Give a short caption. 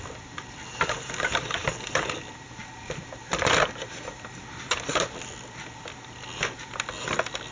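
Plastic clicks and knocks from a toy articulated trolleybus being handled and pushed over plastic toy track.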